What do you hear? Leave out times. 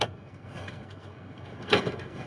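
Plastic cabinet of a CRT television being slid back over the chassis and the set turned around: a scraping slide early on and several sharp knocks of the casing.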